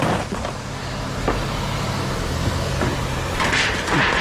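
A vehicle engine idling steadily, with a few knocks and clanks of things being handled: the loudest right at the start, one about a second in, and a cluster near the end.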